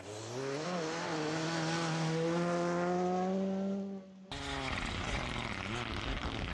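Rally car engine climbing in revs and then held flat out as the car passes on a gravel stage, loudest about two and a half seconds in before dropping away. About four and a half seconds in there is a sudden switch to a Citroën DS3 rally car sliding on loose gravel: its engine runs under a thick wash of gravel noise.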